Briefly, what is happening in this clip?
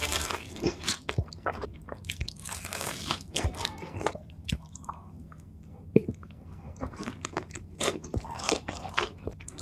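Close-miked eating of sauce-coated fried chicken.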